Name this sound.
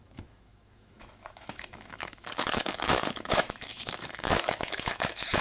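card pack wrapper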